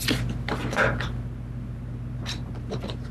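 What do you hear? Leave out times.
Tarot cards being handled and laid down on a table: a series of short taps and slides of card on card.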